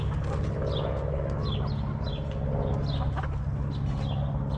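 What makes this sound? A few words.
bird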